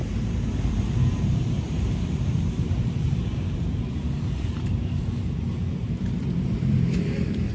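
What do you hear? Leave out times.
Wind buffeting the microphone: a heavy, steady low rumble that swells in gusts.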